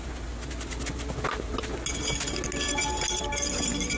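Metal fork clinking and scraping against a ceramic bowl while whisking seasoned olive oil. A few sharp taps come first, then about two seconds in a quick run of clinks with a high ringing.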